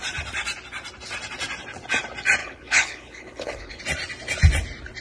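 A dog panting in quick, short breaths, with a dull thump about four and a half seconds in.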